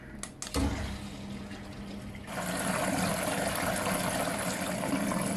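Miele washing machine starting a wash: a few clicks and a thump in the first second, then water rushing into the drum through the detergent drawer from about two and a half seconds in.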